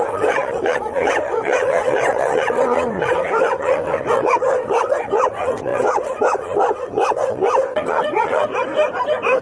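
A large pack of shelter dogs barking all at once: many overlapping barks in a loud, unbroken chorus.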